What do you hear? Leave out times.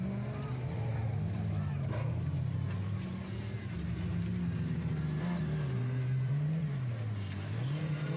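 Several small stock cars racing on a dirt track. Their engines rev up and down over and over, the pitch rising and falling as the cars pass along the straight.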